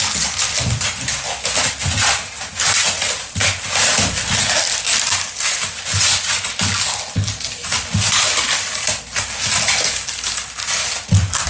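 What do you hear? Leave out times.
Blue protective plastic film being peeled off a resin 3D printer's acrylic cover and crumpled in the hand: irregular crinkling and crackling throughout.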